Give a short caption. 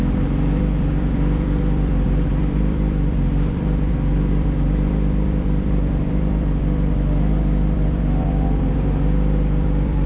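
Motorcycle engine running continuously under a heavy low rumble, its pitch wavering up and down.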